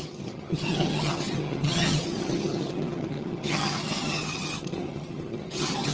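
Corded electric drill boring into a wooden tabletop, in several bursts, its motor whine rising and falling as the bit cuts.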